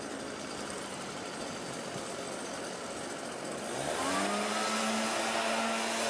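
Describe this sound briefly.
Gas-powered backpack leaf blower's two-stroke engine running at high throttle.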